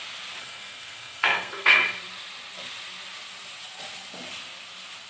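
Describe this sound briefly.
Sliced onions and tomatoes sizzling in hot oil and ginger-garlic paste in a frying pan as they are stirred, a steady hiss.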